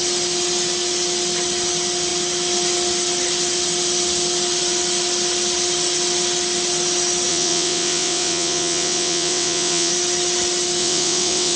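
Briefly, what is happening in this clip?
Dust-collection vacuum running steadily with a constant hum and hiss, while a rotary carving tool grinds into wood at the hose's mouth.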